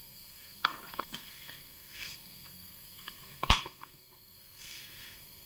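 A lithium-ion battery being handled and pressed into the spring-loaded slot of a TrustFire TR-001 charger: a few light plastic clicks about a second in, then one sharp, loud snap as the cell seats a little past halfway, with soft rustles of handling in between.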